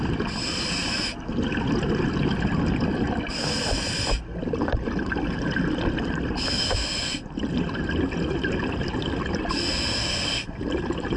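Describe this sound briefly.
Scuba diver breathing through a regulator underwater.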